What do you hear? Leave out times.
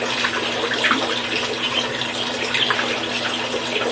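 Water running steadily from a tap into a bathtub, a continuous splashing hiss.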